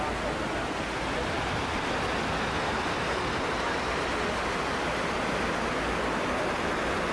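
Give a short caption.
Steady rush of falling water, with a crowd murmuring under it.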